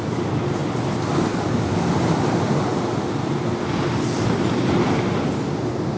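Ocean surf washing onto the beach below, a steady rushing wash that swells a little twice in the middle, over a faint steady low hum.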